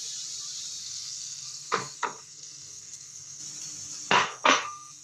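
A spatula knocking against the rim of a bowl and frying pan while shelled clams are scraped into the pan: two pairs of sharp knocks, the second pair loudest, the last leaving a short ring.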